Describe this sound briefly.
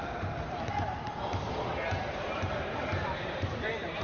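Basketball bouncing on a hardwood gym floor amid overlapping voices of players and spectators, echoing in a large gym.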